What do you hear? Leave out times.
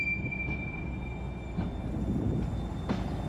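Loaded freight hopper wagons rolling past, their steel wheels rumbling and clanking over the rails.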